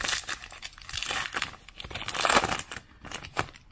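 A foil trading-card pack being torn open and its wrapper crinkled in a string of crackly bursts, the loudest about two and a half seconds in.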